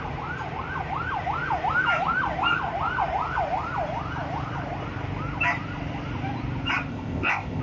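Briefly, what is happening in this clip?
A dog barking in short, scattered barks.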